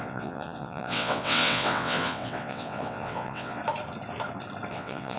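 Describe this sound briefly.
Chicken curry bubbling in a clay handi pot on a gas burner.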